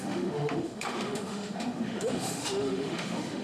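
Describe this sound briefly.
A few sharp, separate clinks of a wooden chopstick against a ceramic bowl, with the murmur of restaurant chatter behind.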